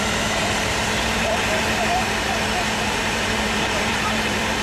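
Idling emergency vehicles: a steady loud rushing noise with a low, even hum. Faint voices show through it about one and a half seconds in.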